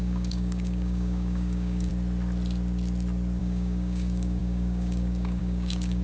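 Steady low electrical hum in the sound feed, made of several evenly spaced low tones, with a few faint scattered clicks.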